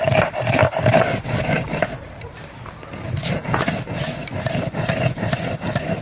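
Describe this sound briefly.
Sil-batta grinding stone in use: a stone muller is rubbed back and forth over a flat stone slab, grinding washed chickpeas.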